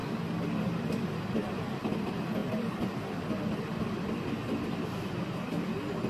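Steady low hum and rumble of a Hong Kong double-decker tram and the street traffic around it, heard from the tram's upper deck.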